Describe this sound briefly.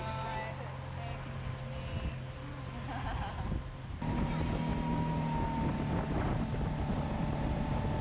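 Small motorboat's engine running, with the rush of water and spray off the hull.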